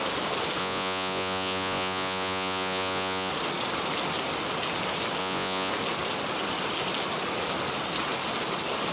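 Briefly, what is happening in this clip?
Steady rain falling: a constant, even hiss of many drops that never lets up.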